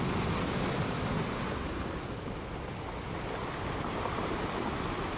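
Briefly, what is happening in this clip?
Surf washing on a beach.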